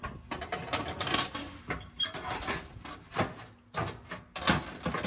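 The old bake element of a Whirlpool electric range is handled and lifted out of the oven cavity: irregular metallic scraping and rattling with a few sharper knocks, the loudest a little after three seconds and again near the end.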